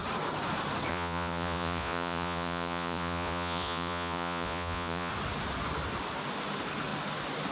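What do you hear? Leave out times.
Steady, high-pitched chorus of night insects, a continuous trill that holds level throughout, over low hiss.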